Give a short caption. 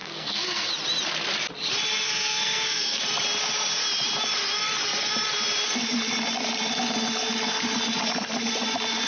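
Electric drill with a paint-stirrer paddle mixing Dexpan expansive grout and water in a plastic bucket.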